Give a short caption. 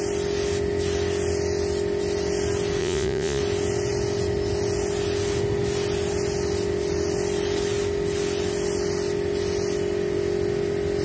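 Compressed-air spray gun spraying wood finish, a steady hiss over the steady hum of the air compressor.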